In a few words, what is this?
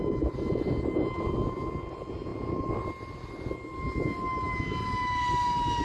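model airplane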